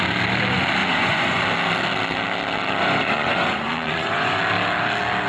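Several demolition derby cars' engines revving hard at once, their pitches rising and falling over each other as the cars spin their wheels in the dirt.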